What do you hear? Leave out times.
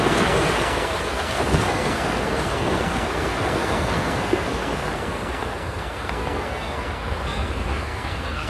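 Sea surf.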